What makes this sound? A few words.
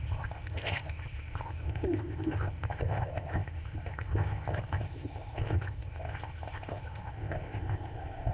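flowing water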